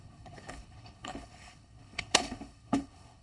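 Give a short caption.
Hard plastic clicks and knocks as a 12 V slide-on battery pack is fitted to a cordless angle grinder and the tool is handled against its moulded plastic case. There are several separate sharp clicks.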